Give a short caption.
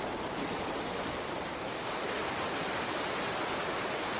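Mountain stream water rushing steadily over rocks, a dense continuous roar of flowing water. Its tone shifts slightly a couple of times.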